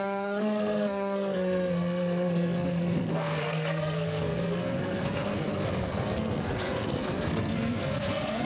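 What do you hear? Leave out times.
FPV quadcopter's brushless motors and three-blade propellers whining loudly right next to the on-board camera, the pitch rising and falling with the throttle. The whine cuts off suddenly.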